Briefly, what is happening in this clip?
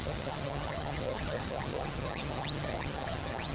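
Baby guinea pig chewing a carrot.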